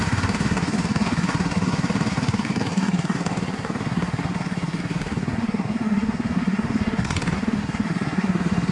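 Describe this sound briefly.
Sears Suburban 12 garden tractor's Tecumseh single-cylinder engine running steadily while the tractor pushes snow with its front blade, growing louder as it comes up close.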